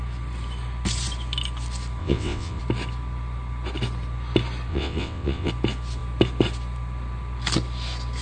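Writing on paper: irregular taps and short scratching strokes of a writing implement's tip, with a couple of longer scratches about half a second in and near the end.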